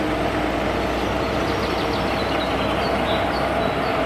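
Diesel engine of a heavy eight-wheel Tatra dump truck running steadily as the truck drives along.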